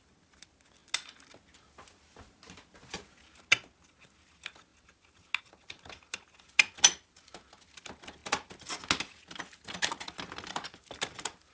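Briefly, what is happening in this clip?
Irregular clinks, taps and scrapes of metal engine parts being handled and fitted together by gloved hands, with some rustling.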